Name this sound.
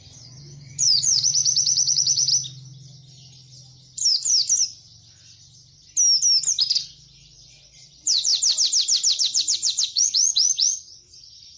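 white-eye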